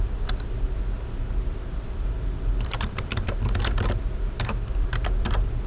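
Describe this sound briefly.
Typing on a computer keyboard.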